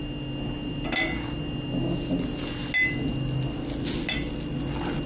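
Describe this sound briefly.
Slotted metal spatula scraping and clinking against a flat griddle pan as pancakes are turned: five sharp clinks.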